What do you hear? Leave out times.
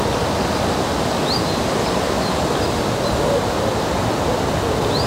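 Birds calling over a quiet outdoor background.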